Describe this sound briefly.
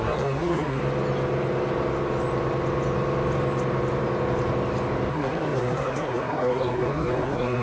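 Commercial fishing boat's diesel engine running with a steady, even drone as the boat motors past.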